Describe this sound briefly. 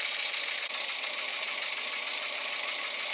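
PM Research No. 7 model steam engine running steadily on steam from a gas-fired copper boiler: a constant hiss with a rapid, even beat.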